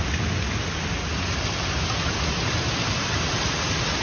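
Steady rain falling on garden foliage, an even hiss with no break.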